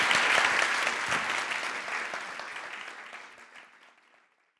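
Audience and panel applauding, dense clapping that fades away over the last couple of seconds.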